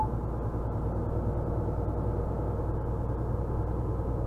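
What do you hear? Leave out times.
Lorry engine running steadily, heard from inside the cab while cruising, with road noise.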